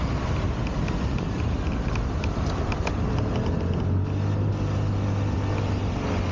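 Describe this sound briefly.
Scomadi TT125i scooter's 125 cc single-cylinder engine running under way, its tone shifting with speed, with wind noise on the microphone.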